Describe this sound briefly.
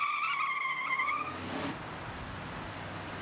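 Muscle cars with V8 engines driving past, their engine notes rising and falling as they rev and pass.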